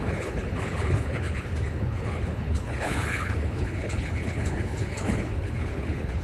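Freight train's tank cars and boxcars rolling past on the rails: a steady low rumble of wheels, with scattered light clicks.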